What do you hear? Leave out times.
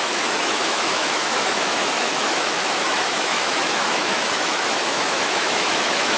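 Waterfall pouring down a rock face: a steady rush of falling water.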